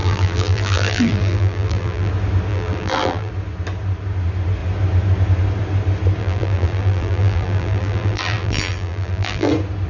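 Broth poured into an aluminium pot for about two seconds. Then a metal spoon clinks against the pot: once about three seconds in, and a few times near the end. A steady low hum runs underneath.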